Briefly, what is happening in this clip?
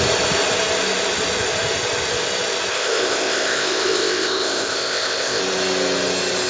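Electric milling spindle on a lathe, spinning a four-flute end mill that cuts flutes into a steel shaft.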